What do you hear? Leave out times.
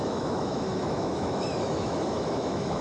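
Electric radio-controlled foam glider in flight: the brushless motor and propeller whine, rising and falling slowly in pitch with the throttle, over a steady rushing noise.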